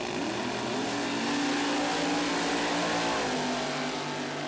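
Two drag-racing cars, one a 1984 Chevrolet Monte Carlo, launch off the line together and accelerate at full throttle down the strip. Their engine note rises just after the start, and the pitch steps down about three and a half seconds in.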